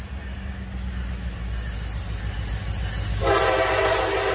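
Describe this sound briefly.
CSX freight train passing at speed. The diesel locomotive's rumble builds as it nears, and its horn sounds a long blast, a short one as the lead unit goes by, and another long one.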